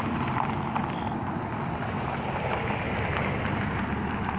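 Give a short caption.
Road traffic passing close by.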